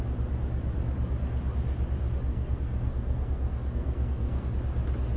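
Ferry's engines running steadily: a loud, deep rumble with a fast, even throb.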